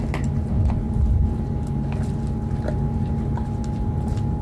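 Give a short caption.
Golden retriever chewing and biting on a raw veal neck, with irregular sharp bites and crunches. A steady hum runs underneath.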